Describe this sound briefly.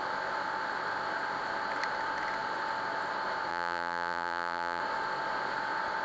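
Steady whirring hum with a constant high tone, unchanging throughout: machine-like background noise of the recording setup.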